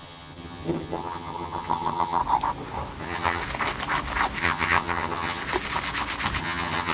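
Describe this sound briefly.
A person brushing their teeth with a toothbrush.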